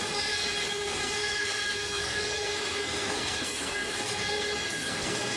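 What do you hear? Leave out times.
Freight train of open-top coal cars rolling past at close range: a steady rumble of steel wheels on rail with a continuous squealing tone from the wheels and a few sharp clicks.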